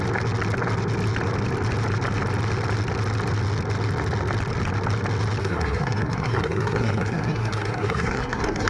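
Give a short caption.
Steady rushing and low rumble as a bicycle descends a mountain road: wind over an action camera's microphone, with tyre and road vibration coming through its loose mount.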